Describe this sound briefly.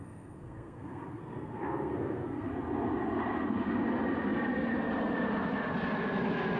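Two Sukhoi Su-30 fighter jets passing overhead.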